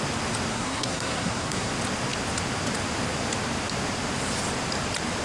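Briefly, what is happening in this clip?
Steady rushing of a rocky stream, with scattered small clicks and ticks over it.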